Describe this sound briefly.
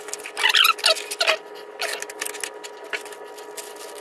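Hands handling a robot dog in its plastic carrying case: scattered rustles, clicks and taps.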